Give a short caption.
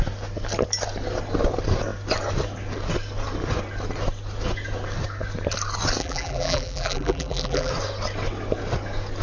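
Close-up biting and chewing of a chunk of slushy ice frozen in a water bottle: irregular crisp crunches and cracks all through, over a steady low hum.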